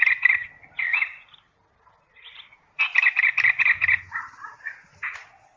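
Bulbul calling in bursts of rapid chattering notes: one bout at the start, a longer one about two and a half seconds in, and short single calls between.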